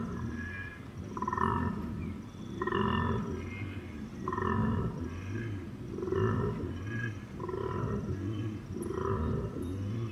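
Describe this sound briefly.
Koala bellowing.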